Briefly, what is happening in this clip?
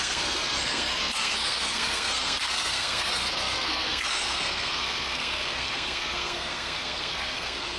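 Wet concrete sliding down a ready-mix truck's chute and spreading onto the slab, a steady rushing over the low pulsing hum of the truck running.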